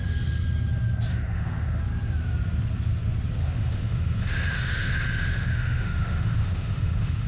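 A steady low rumble throughout. About four and a half seconds in, a brief hiss with a thin, slightly falling whine rises over it.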